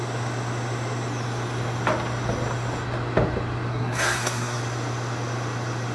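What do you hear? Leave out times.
TIG welding arc running steadily as an exhaust hanger rod is welded onto the exhaust pipe: an even buzzing hum under a hiss, with a few brief louder crackles along the way.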